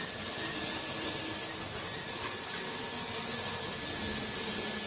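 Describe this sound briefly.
DMG DMU 100 monoBLOCK 5-axis machining centre running: a steady mechanical hum and hiss with a constant high whine.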